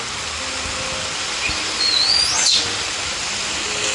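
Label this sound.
bird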